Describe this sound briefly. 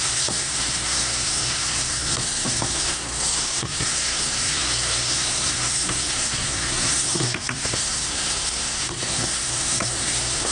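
Fried rice sizzling in a hot nonstick frying pan as a wooden spatula stirs and scrapes it, with frequent sharp knocks of the spatula against the pan, over a steady low hum.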